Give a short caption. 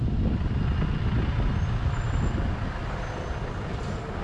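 Steady low rumble of road and wind noise from a car driving in city traffic.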